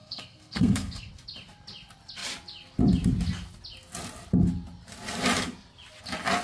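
Heavy wooden tree-stump section being rocked and walked across a concrete floor: about four dull thuds as it drops back onto its base, with a scrape near the middle, while small birds chirp in the background.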